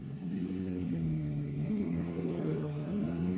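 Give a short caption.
McLaren MP4-12C's twin-turbo V8 revving and accelerating past, its pitch rising and dropping several times.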